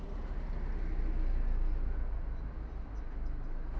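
Outdoor street rumble, like a vehicle going past, swelling to a peak about one and a half seconds in and then easing off.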